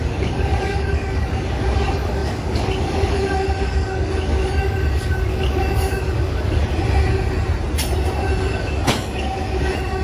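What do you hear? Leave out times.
Intermodal freight train's flatcars loaded with semi-trailers rolling past: a steady, loud rumble of steel wheels on rail with a thin, steady wheel squeal over it and a few sharp clicks.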